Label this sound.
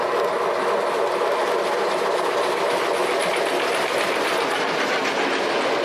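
train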